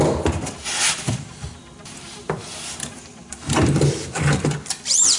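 A steel tape measure being let back in and pulled out again, its blade scraping and clattering on a plastic truck bed liner. Short knocks and rubs come from hands and a knee pad shifting on the liner, with a brief high squeak about four and a half seconds in.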